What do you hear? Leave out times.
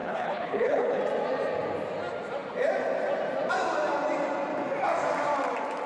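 A man's voice through a PA in a large hall, calling out in long drawn-out shouts that fall in pitch, with occasional dull thuds of the stone weights dropped onto rubber tyre pads.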